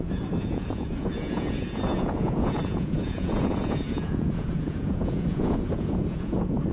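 Long container freight train of loaded flatcars rolling past on the rails, with a high wheel squeal that comes and goes.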